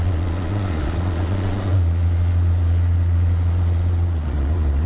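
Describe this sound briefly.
Cabin noise of a 1996 Scania L113 bus on the move.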